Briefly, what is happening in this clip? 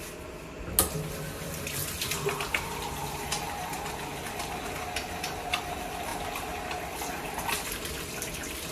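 Tap water running into a ceramic bathroom sink while hands are washed under the stream.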